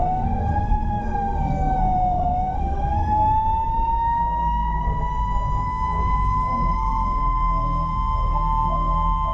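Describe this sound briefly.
Fire engine sirens on an emergency response, heard from inside the cab.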